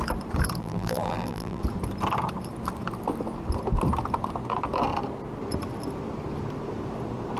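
Scattered clicks and knocks of a freshly caught bass being handled and unhooked on a boat deck, rod, lure and fish tapping against the deck, with the loudest knock about four seconds in. A faint steady hum runs underneath.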